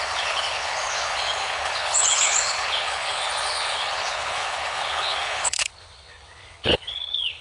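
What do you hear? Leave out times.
Woodland birdsong.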